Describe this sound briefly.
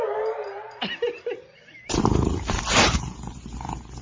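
A husky 'talking' into a handheld microphone.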